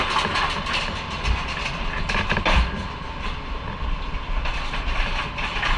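Motorcycle on the move: wind rushing over the microphone with a low road and engine rumble underneath, and one sharp click about two and a half seconds in.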